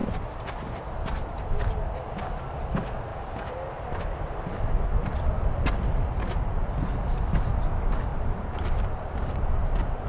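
Footsteps on a wooden boardwalk: hard knocks at a walking pace, about two a second, over a low wind rumble.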